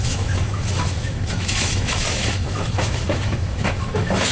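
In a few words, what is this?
cat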